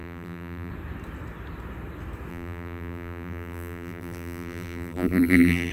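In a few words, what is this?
throat clearing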